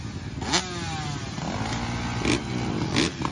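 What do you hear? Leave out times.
Several motocross dirt bikes riding, their engines revving up and down through the gears and overlapping one another. Short knocks and clatter run through it.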